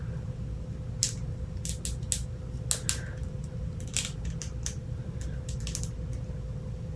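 Small plastic action figure and its detachable toy accordion being handled and fitted together: faint, irregular light clicks and taps of plastic parts.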